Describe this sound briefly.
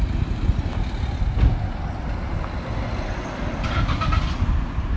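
Wind buffeting the microphone.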